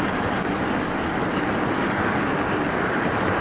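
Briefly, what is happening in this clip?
Model trains running past at close range.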